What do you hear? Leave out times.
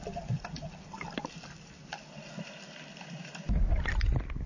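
Muffled underwater water noise with scattered faint clicks.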